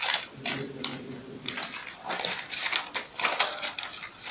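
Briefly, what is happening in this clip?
Scissors snipping through notebook paper, with the paper rustling and crinkling as it is turned in the hands: a quick irregular series of snips and crinkles.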